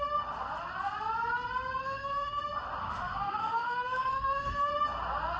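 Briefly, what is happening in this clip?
Simplex 4100U voice evacuation fire alarm speakers sounding a repeating whoop tone, each note a rising sweep.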